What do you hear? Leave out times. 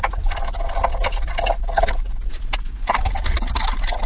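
Gloved hands handling optical fibers and plastic parts inside an opened fiber laser chassis: irregular rustling and scraping with small clicks and taps, over a steady low hum.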